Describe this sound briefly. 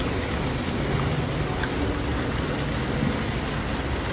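Steady, even hiss of background noise, with faint hums coming and going.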